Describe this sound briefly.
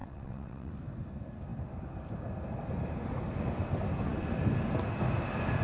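Toyota Project Portal hydrogen fuel-cell Class 8 truck driving up and passing by.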